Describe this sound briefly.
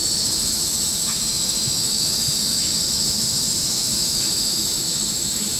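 Steady, high-pitched chorus of insects in a swamp.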